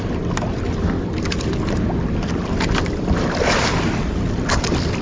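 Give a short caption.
Small fishing boat at sea: wind buffeting the microphone and water slapping and splashing against the hull in repeated surges, over the steady low hum of the boat's engine.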